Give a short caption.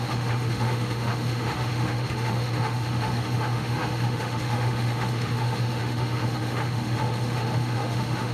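Atlas QC-54 metal lathe running under power: a steady electric motor hum with a continuous light clatter from the gear train.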